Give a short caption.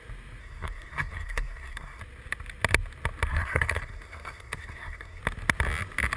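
Riding noise from a Suzuki Burgman 400 maxi-scooter under way: its single-cylinder engine running steadily with road and wind noise.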